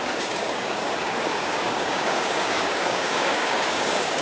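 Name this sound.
waves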